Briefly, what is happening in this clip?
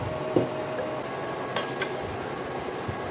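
Stir-fry vegetables in a stainless steel pot being stirred with a wooden spoon as a little water is poured in: wet squishing and liquid sounds over a steady hiss and hum, with a few light clicks of the spoon against the pot.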